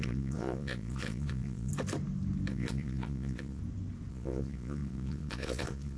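Boat motor idling with a steady low hum, with scattered light clicks and knocks over it.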